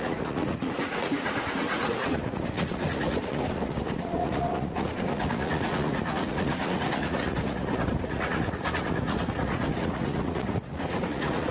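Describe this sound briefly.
A train of coaches behind LMS 4F steam locomotive 43924 running along the line: a steady loud rumble with the clatter of wheels over rail joints.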